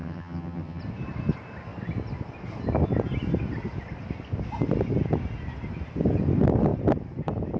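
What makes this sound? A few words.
wind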